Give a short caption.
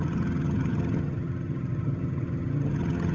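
Harley-Davidson Street Bob 114's Milwaukee-Eight 114 V-twin running through a Cobra Neighbor Hater slip-on exhaust while riding.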